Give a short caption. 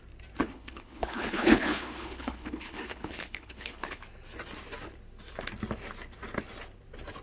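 Plastic packaging crinkling and tearing as a boxed tool kit is unpacked by hand, with scattered clicks and knocks of parts being handled.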